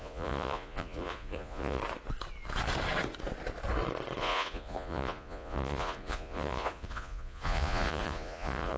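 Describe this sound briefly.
Crunching bites and chewing of porous 'fluffy' ice.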